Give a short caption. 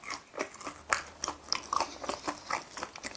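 Close-miked crunching and chewing of a thin, crispy breaded fried chicken cutlet (Lotteria G-Pie): many sharp crunches.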